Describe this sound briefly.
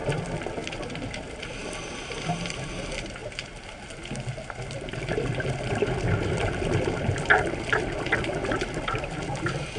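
Scuba diver breathing through a regulator, heard underwater.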